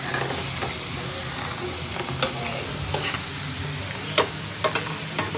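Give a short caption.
Sabudana vadas deep-frying in hot oil in a kadai: a steady, fairly quiet sizzle, with a few sharp clicks as a wire spider skimmer turns them in the oil.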